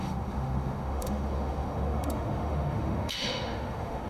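A low steady hum with a few faint ticks about a second apart, and one sharper metallic click with a brief ring near the end.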